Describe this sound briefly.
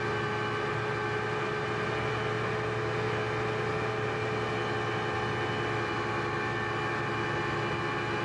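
Speedboat's outboard engine running steadily, heard from inside the cabin as a loud drone with several steady tones.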